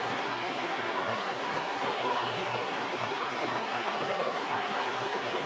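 Steady, even hiss of room tone with a faint low hum underneath; no distinct event.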